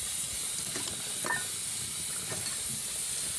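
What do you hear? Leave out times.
Wood-fired stove burning with pots heating on it: a steady hiss, with a few sharp clicks of crackling wood or knocks scattered through.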